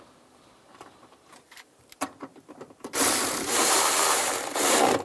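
Small metal clicks and knocks as a bracket and bolt are fitted, then a cordless ratchet runs for about two seconds driving the bolt in, stopping near the end.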